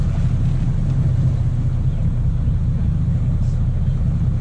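Sportfishing boat's engine running, a steady low rumble that holds at an even level throughout.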